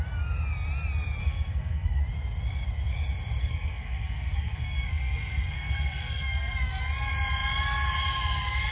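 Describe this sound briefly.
Speedybee Bee25 2.5-inch cinewhoop's brushless motors and ducted propellers whining.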